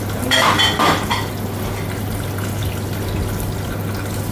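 Kitchen tap running onto diced pomelo pith in a plastic colander in a steel sink, as the pith is squeezed and rinsed by hand. A few short knocks about half a second in are louder than the water.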